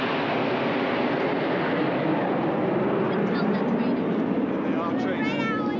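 Formation of jet aircraft passing overhead, the Red Arrows' BAE Hawk jets: loud, steady jet noise with no break.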